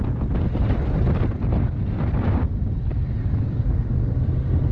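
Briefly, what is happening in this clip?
ATV engine running under way, its revs going up and down.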